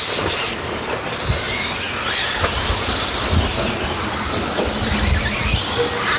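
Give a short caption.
Electric 2WD RC stadium trucks racing on a dirt track: a high whine of motors and tyres that swells and fades as the trucks pass, with several sharp knocks scattered through it.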